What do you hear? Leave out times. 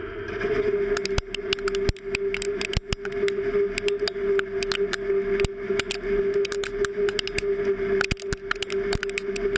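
Metal lathe running steadily as its tool cuts a spinning metal bar, a constant machine hum throughout.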